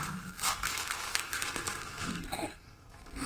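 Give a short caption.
Plastic shopping bags rustling and crinkling as clothes are pulled out of them, in several bursts.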